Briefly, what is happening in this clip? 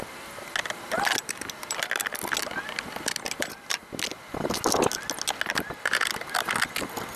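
Sped-up handling noise from assembling a Gorilla Carts dump cart: quick clicks and knocks of its metal frame pieces and plastic tub, with short chirpy fragments mixed in.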